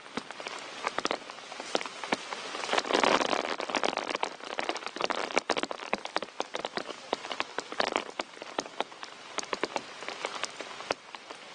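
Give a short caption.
Steady rain falling on ground and leaves.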